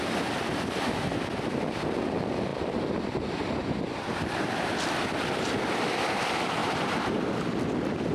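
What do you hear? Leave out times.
Lake Superior waves washing up and back over a pebble beach, with wind buffeting the microphone.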